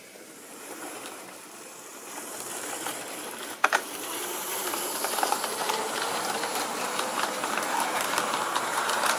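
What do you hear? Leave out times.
OO-gauge model railway locomotives' electric motors whirring with wheels running on the track.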